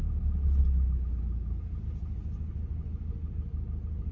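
Car engine running with a low rumble, louder at first and easing off about two seconds in.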